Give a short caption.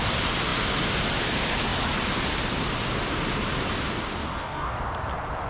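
Water pouring over a canal weir.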